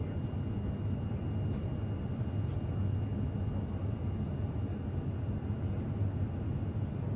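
Steady cabin noise inside an Airbus A350-900 airliner in flight on descent: an even, low rumble of airflow and engines. A faint steady high tone runs over it and stops near the end.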